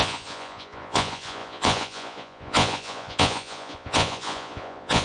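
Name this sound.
pistol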